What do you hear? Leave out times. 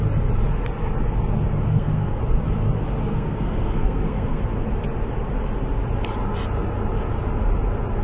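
Steady low rumble of engine and tyre noise inside a moving car's cabin. It swells a little at times, with a few faint clicks.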